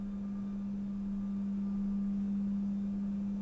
Poznan, Krolowej Jadwigi street, Maraton building - entrance loby of Maraton Office building
floor cleaning machine operating in the loby of Maraton Office building. conversations of office workers going in and out on a patio for a smoke. (roland r-07)
województwo wielkopolskie, Polska, November 2019